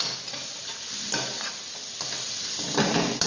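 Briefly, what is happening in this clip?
Cubed beef ribeye searing in butter in a hot wok-style frying pan: a steady sizzle, broken by a number of short clatters of the pan and two brief drops in the sizzle as the meat is tossed.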